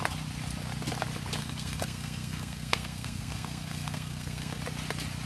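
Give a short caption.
Rain with scattered drops dripping and ticking at irregular intervals, over a steady low hum.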